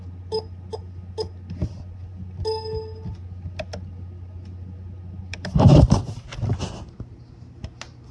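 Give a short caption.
Scattered taps and clicks on a laptop keyboard and touchpad.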